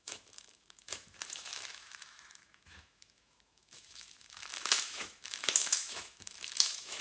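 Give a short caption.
Hands kneading and squeezing a glossy slime mixed with clay, glitter and small beads, making squishy crackling and popping.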